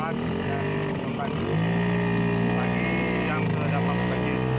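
Speedboat engine running, picking up to a steady, higher, even pitch about a second in; the sound cuts off suddenly near the end.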